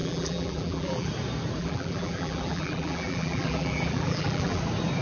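Steady, loud outdoor background noise, like a continuous roadway hum, with faint indistinct voices.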